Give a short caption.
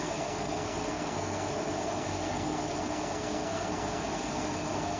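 Cyclone-filter industrial vacuum cleaner running steadily: a constant rush of air with a steady hum under it.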